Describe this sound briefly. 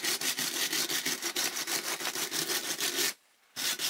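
Wire brush scrubbing the rusty threaded screw of an old book press, wet with engine degreaser, in fast back-and-forth strokes. The scrubbing comes in four runs.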